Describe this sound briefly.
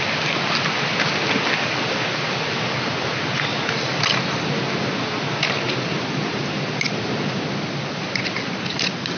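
Small metal tin of fire-starting gear being handled and opened.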